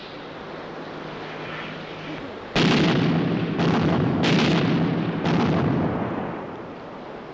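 Artillery fire: a low steady hum, then a sudden loud blast about three seconds in that keeps rumbling, and three more sharp blasts over the next two to three seconds before the rumble fades.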